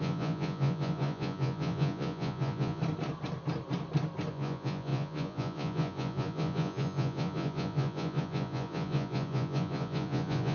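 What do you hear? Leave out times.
CNY E960 computerised embroidery machine stitching a design: a steady motor hum under a rapid, even needle rhythm.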